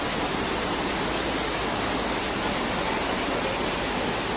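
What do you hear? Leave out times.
Spa cascade shower: a sheet of water falling from the wall into a pool, a steady loud rush and splash of water.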